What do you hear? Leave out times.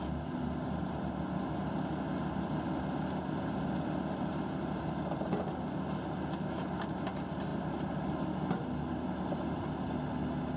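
2007 Ditch Witch XT1600 crawler loader's engine running steadily while its backhoe attachment is worked.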